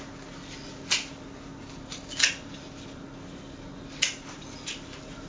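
Hand scissors snipping the fine hair roots off freshly harvested Asian ginseng roots: about five short, sharp snips at uneven intervals, over a faint steady hum.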